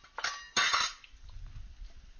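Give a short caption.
Chopped red onion sizzling in hot oil with mustard seeds in a nonstick wok, stirred with a silicone spatula.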